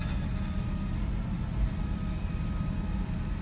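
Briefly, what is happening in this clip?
Compressed-natural-gas garbage truck idling with a steady low rumble.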